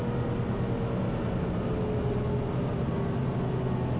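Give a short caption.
Cabin sound of a 2008 New Flyer D40LFR diesel bus under way.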